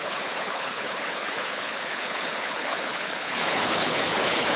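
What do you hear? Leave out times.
Shallow rocky stream rushing over boulders and riffles, a steady rush of water.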